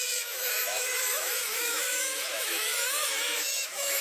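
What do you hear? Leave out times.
Several radio-controlled racing cars' small high-revving motors buzzing as they lap the track, each pitch rising and falling over and over as the cars accelerate and brake through the corners.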